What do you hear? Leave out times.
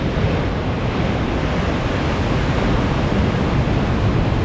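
Storm surf breaking and washing over the shore in a steady, loud rush, with wind buffeting the microphone.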